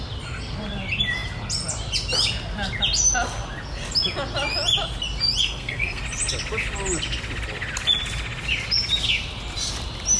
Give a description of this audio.
Birdsong in Rock Creek Park on a Saturday evening after a storm